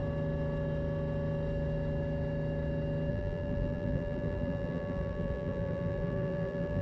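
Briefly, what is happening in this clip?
Hummingbird helicopter in cruise flight heard from inside the cabin: a steady drone of engine and main rotor, with several held tones that do not change in pitch or loudness.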